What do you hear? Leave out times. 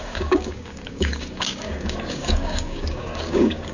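Close-miked eating of a malai chaap roll: biting and wet chewing, with many small mouth clicks and smacks.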